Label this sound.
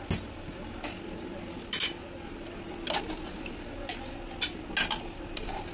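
spoon and pot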